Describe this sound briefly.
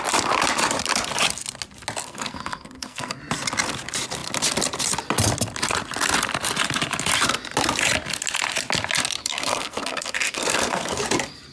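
A clear plastic blister pack of a 1:64 die-cast model car being cracked open by hand.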